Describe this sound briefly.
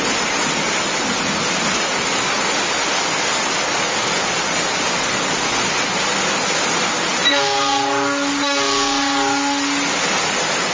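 Heavy rain pouring steadily.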